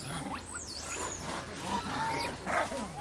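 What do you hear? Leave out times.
A troop of long-tailed macaques calling: short squeaks and chirps that slide up and down in pitch.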